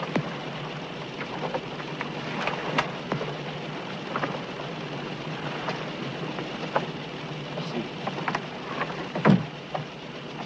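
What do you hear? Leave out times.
Steady rushing noise of wind and sea on a boat's deck, with scattered knocks and clatter as scuba tanks and diving gear are handled.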